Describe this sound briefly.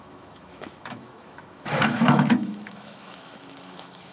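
A few sharp knocks and clatters.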